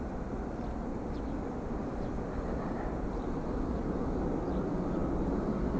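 Airbus A380 on final approach, its four Rolls-Royce Trent 900 turbofans heard as a steady low jet rumble that swells slightly toward the end as the airliner draws nearer.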